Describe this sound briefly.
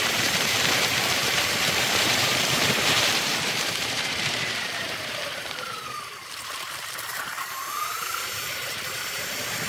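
Segway X260 electric dirt bike riding at road speed: steady wind buffeting on the microphone with tyre noise.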